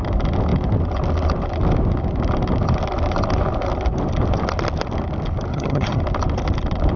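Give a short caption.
Mountain bike riding fast down a loose, rocky dirt trail, heard from a camera mounted on the bike: continuous tyre crunch over gravel, with many knocks and rattles from the bike as it hits rocks, over a steady low rumble.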